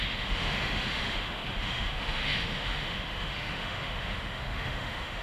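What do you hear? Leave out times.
Wind rushing over the microphone, mixed with the splashing of a horse's hooves through shallow water on wet sand.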